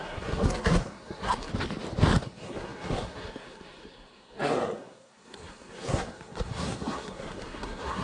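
Clothing and backpack fabric rustling and scraping against a body-worn camera's microphone, in irregular bursts as gear is handled, with a short lull about halfway through.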